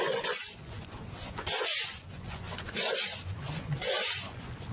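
Cordless drill-driver driving wood screws into plywood in four short bursts, about a second apart, with silence between them.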